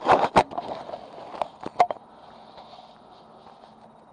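A handful of sharp clicks and knocks of handling close to the microphone in the first two seconds, then faint steady room noise.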